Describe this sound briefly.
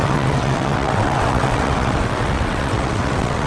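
Double-stack intermodal freight train rolling past at a grade crossing: a steady rumble and clatter of steel wheels on the rails.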